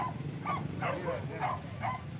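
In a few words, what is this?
dog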